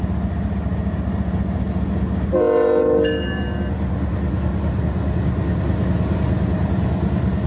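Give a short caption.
CN freight train passing close by.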